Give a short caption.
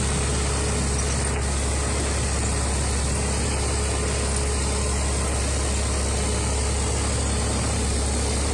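Diesel engine of an LKT forestry skidder running steadily as the machine crawls along in low gear on chained tyres.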